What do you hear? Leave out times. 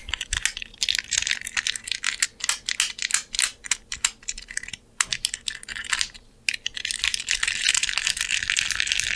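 Fidget Cube joystick worked close to the microphone, pushed in short flicks and rolled in circles: rapid runs of small plastic clicks and ticks with stretches of scratchy scraping.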